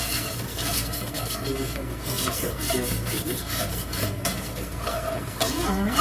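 A metal fork scraping and stirring across the bottom of a stainless steel skillet of milk gravy in repeated rasping strokes. It is lifting the browned bits off the pan bottom into the gravy.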